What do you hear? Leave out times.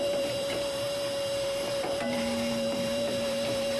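Pellet ash vacuum running steadily, a constant motor whine with a hiss of suction, while its nozzle sucks ash and debris out of a pellet grill's burner pot, with scattered clicks as debris hits the nozzle.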